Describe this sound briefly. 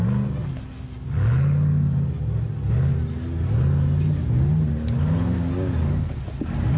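Rock buggy engine revving up and down in quick repeated blips as it crawls up a steep rock slope, the pitch rising and falling again and again without a break.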